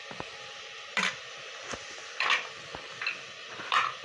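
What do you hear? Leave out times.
A spoon lightly tapping and scraping yogurt onto boiled black chickpeas in a glass bowl: about half a dozen short, irregular clicks and soft squishy scrapes.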